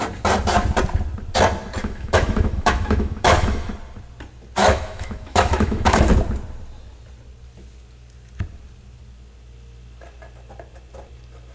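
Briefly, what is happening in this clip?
Metal spatula scraping and chipping thick frost off a freezer's roof.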